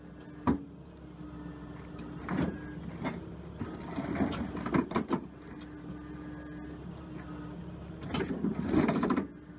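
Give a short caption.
Hydraulic excavator's diesel engine running steadily under a rigid concrete pulverizer, with a hum that comes and goes. About nine loud crunching bursts spread through it as the jaws crack concrete blocks and broken pieces fall away.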